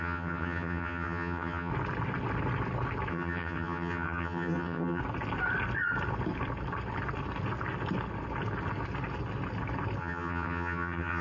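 Food cooking on a stovetop: a steady, fine bubbling crackle, with a few knocks about halfway through.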